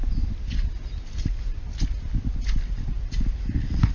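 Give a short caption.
Footsteps on rock: a run of irregular knocks and scuffs as someone walks over a rocky shore, with a steady low rumble underneath and a few short, louder rushes.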